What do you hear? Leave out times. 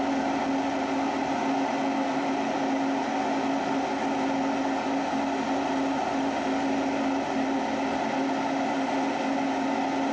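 Lampworking torch flame burning steadily against glass on a ring mandrel, a constant rushing noise with a steady low hum under it.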